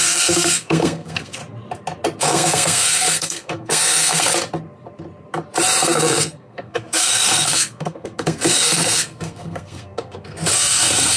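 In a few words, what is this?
power drill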